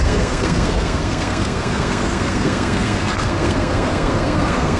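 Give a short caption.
Wind buffeting the microphone over choppy water, with a steady low hum from an idling outboard motor and a few faint ticks.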